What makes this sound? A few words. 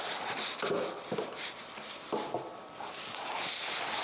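paint sprayer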